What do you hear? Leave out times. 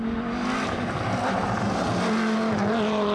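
Hillclimb rally cars run flat out one after another, each engine revving up and dropping back through rapid gear changes.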